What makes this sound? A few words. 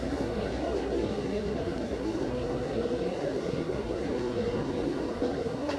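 passenger train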